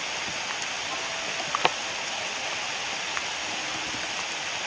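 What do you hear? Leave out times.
Steady rain falling, an even hiss, with occasional single louder drop ticks scattered through it.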